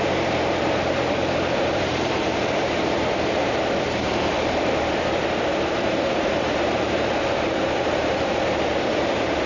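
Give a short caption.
Steady drone of a Cessna 172's piston engine and propeller heard inside the cabin on final approach and landing.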